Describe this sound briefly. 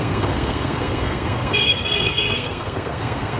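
Road traffic with vehicle engines running and several short horn toots.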